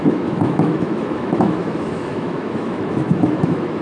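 Tailor's scissors snipping through cotton cloth, trimming off an excess triangle at a seam: a few short, sharp snips, most of them in the first two seconds.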